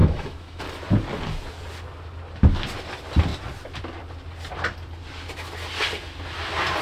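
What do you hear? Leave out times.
Scattered knocks, bumps and rustling of a person climbing down through a deck hatch into a fibreglass boat hull and moving about inside, over a low steady hum.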